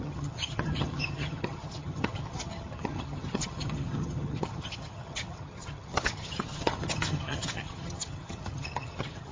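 Tennis ball sharply struck by rackets and bouncing on a hard court during a point, a quick run of knocks after the serve about five seconds in, with players' shoes scuffing. A steady low rumble runs underneath.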